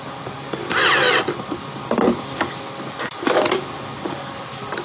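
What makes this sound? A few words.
cordless drill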